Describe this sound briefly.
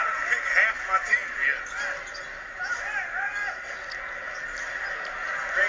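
Television basketball commentators talking over the game broadcast. The audio sounds thin, with almost no low end.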